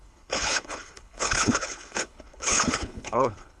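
Enduro dirt bike being started and failing to catch: three short start attempts of about half a second each, with no running engine until afterwards.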